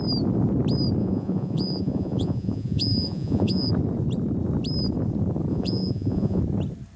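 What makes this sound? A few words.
bird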